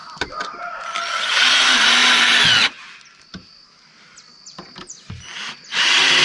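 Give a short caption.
Power drill run in short bursts.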